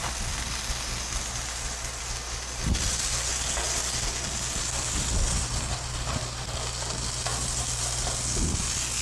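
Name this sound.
griddle frying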